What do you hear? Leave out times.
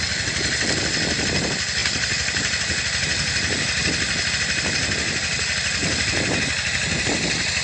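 A small engine running steadily at an even speed.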